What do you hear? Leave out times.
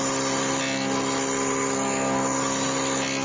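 Horizontal wood boring machine running steadily, its motor giving a steady hum while the spinning bit bores into a wooden beam and throws out shavings.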